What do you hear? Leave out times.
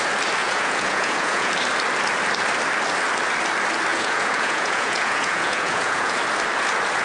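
Audience applauding.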